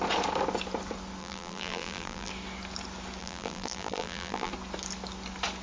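Close-miked chewing: wet mouth clicks and smacks of eating pancakes and sausage, thickest in the first second and sparse after, over a steady low electrical hum.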